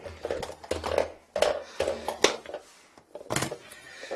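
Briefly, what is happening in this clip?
Irregular knocks, scrapes and rustling as drain-cleaning gear and hoses are handled on a floor, with a few louder bangs. No steady machine is running.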